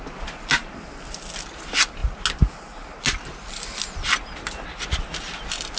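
A heavy knife chopping into a coconut's husk, a series of irregular sharp chops, the loudest about half a second in.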